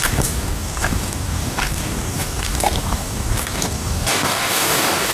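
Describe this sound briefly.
Small campfire crackling with scattered sharp pops.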